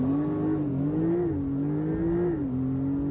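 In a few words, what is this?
car engine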